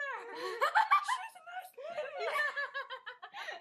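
Several young women laughing together, with a run of quick giggles in the second half.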